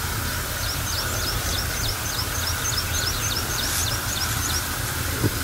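A small songbird singing a fast run of short, high, downward-sliding notes, about four or five a second, over faint steady outdoor background noise. A single brief bump comes near the end.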